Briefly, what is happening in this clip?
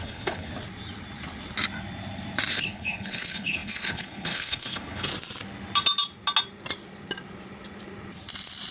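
Stick (arc) welder tacking a steel plate onto a rear axle tube.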